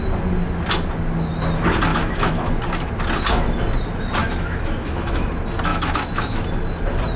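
Container crane machinery running with a steady low hum, broken by repeated sharp clicks and knocks.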